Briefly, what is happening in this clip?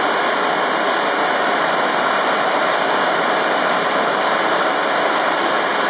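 ESAM 'Unijet' side-channel exhauster (vacuum pump) running with a loud, steady, even rushing roar. It is pulling a vacuum on the beam engine's exhaust so that atmospheric pressure drives the piston.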